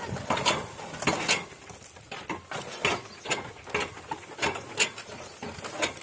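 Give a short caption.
Loaded bullock cart rolling over rough field ground.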